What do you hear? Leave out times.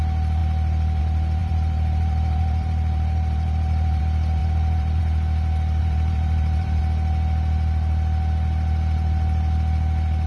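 Boat engine running steadily at an even speed: a loud, deep drone with a faint steady whine above it.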